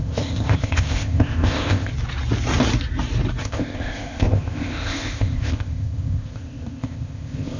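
Phone microphone handling noise as the phone is moved around a car interior: rustling and rubbing against the upholstery, with two sharp knocks about two and a half and four and a half seconds in, over a steady low rumble.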